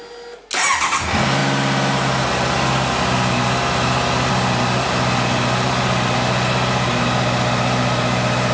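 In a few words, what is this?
motorcycle engine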